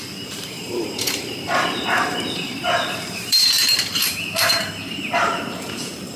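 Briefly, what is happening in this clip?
Outdoor yard sound with several bursts of quick, high, stuttering animal calls, a run of short notes at a time, and a few sharp clicks.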